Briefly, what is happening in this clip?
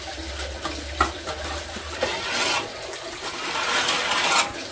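A hand trowel smoothing wet cement mortar, giving wet scraping and squelching with scattered small taps.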